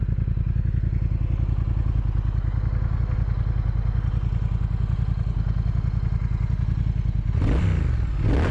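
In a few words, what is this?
motorcycle engine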